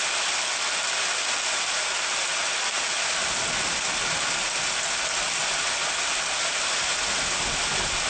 Sound effects > Natural elements and explosions
RAINMetl 32bF Heavy Rain on Metal Roof thunder and Drips
Heavy rain on a metal roof recorded from the outside. Roll of thunder and water dripping recorded with a Zoom H6